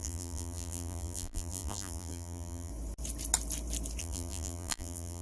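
Spoons stirring julienned raw potato with egg yolk and seasoning on a ceramic plate: soft wet squishing with many light clicks of the spoon against the plate.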